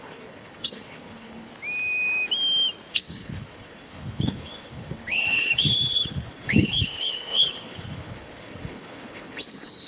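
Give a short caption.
Shepherd's whistle commands to a working sheepdog: many short, high notes, some falling sharply in pitch, others held and stepping up, given again and again.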